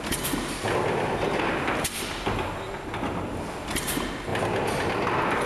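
Mill steam engine running up to speed on full steam, with a steady mechanical noise and a sharp hiss-and-knock that repeats about every two seconds.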